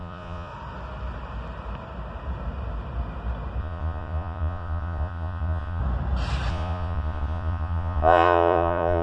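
Approaching CSX diesel locomotive, its low rumble growing steadily louder. About eight seconds in, its air horn sounds a loud, held chord.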